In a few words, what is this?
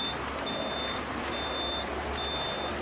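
mobility scooter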